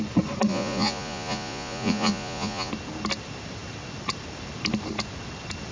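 Newborn macaque suckling at its mother's nipple: irregular soft clicks and smacks, the sharpest about half a second in.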